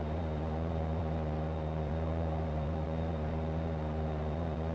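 Piper Warrior's four-cylinder Lycoming O-320 engine and propeller in cruise, a steady, even drone heard from inside the cabin.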